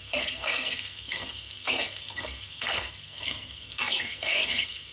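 Steel spoon stirring and scraping boiled baby potatoes with spices against a steel kadhai, in repeated strokes about two a second, over a steady sizzle of the potatoes frying in hot oil.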